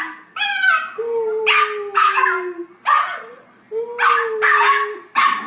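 A small puppy barking in a quick string of high-pitched yips, about seven in six seconds. Under several of the yips runs a long, slowly falling tone.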